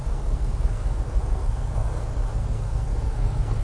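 A steady low rumble with a faint hiss: outdoor background noise.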